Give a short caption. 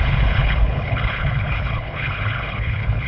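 Wind rushing over the onboard camera microphone of a radio-controlled foam plane in gusty flight, over the hum of its electric motor and propeller. The rush swells and dips throughout.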